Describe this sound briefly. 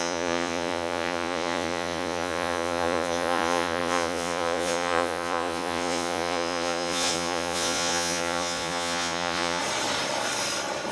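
Container wagons of a freight train rolling past on steel rails: a steady rumble and rattle of wheels and couplings.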